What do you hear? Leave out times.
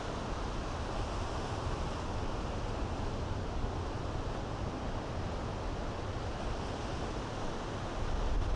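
Lake Michigan surf breaking along the shore: a steady rushing noise.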